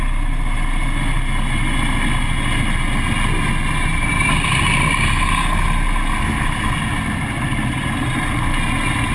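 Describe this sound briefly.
Harley-Davidson police motorcycle's V-twin engine running as the bike rides, heard from a camera mounted on the bike and mixed with wind and road noise. The engine note shifts a little as the rider changes speed.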